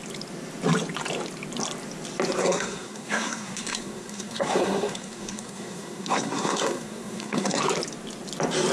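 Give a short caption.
Wooden spoon stirring a thin, freshly watered gumbo in a cast iron pot.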